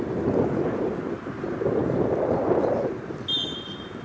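Wind buffeting the microphone, a rough low rumble that swells in the middle. A short, steady high whistle sounds near the end.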